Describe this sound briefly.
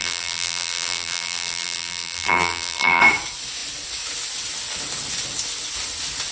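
Sliced red peppers sizzling in hot sesame oil in a frying pan, a steady hiss.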